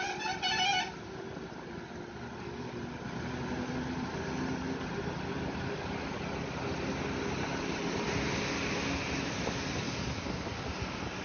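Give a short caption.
Steady engine and wind noise of a two-wheeler cruising along an open road.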